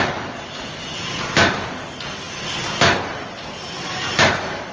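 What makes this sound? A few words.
forging hammer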